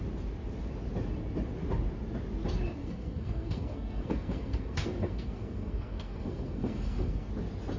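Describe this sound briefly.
Passenger train rolling along the track, heard from aboard.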